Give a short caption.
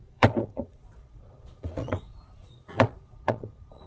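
Several sharp knocks and clunks of things being handled in a small room, about six in all.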